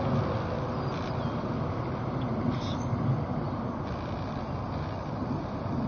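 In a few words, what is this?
train horn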